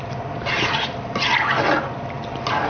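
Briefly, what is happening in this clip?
A slotted spatula stirring a thick tomato stew of tripe and vegetables in a nonstick pan: a few wet, squelching strokes.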